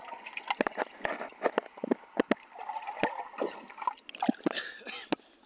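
Pool water heard from a camera held underwater: muffled sloshing and gurgling with many sharp clicks and knocks. The sound drops away about a second before the end, as the camera comes back above the surface.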